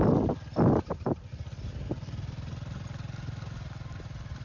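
Honda step-through motorcycle's small single-cylinder engine running at low speed, a steady low putter that fades slightly toward the end. Loud rushing bursts fill the first second and a half.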